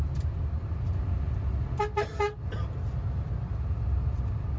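Steady low rumble of the Hino AK bus's front-mounted engine, heard from inside the cabin. About two seconds in, a single-tone vehicle horn gives three quick toots.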